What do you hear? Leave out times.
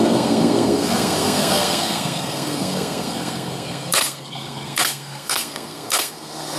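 Pneumatic brad nailer firing about a dozen times at an irregular pace, sometimes two shots in quick succession, driving nails through a hardwood strip into a plywood base. A steady motor drone runs before the shots begin.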